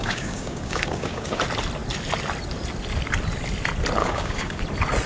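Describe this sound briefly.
Feet wading through shallow water, irregular splashing and sloshing steps.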